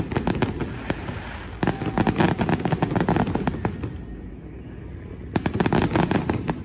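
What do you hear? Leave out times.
Aerial fireworks display: a rapid, dense barrage of bangs and crackles from bursting shells.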